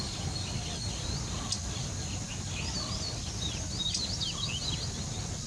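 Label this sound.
bird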